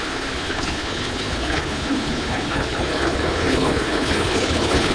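Prawn fritters deep-frying in a wide wok of hot oil: a steady, dense sizzle.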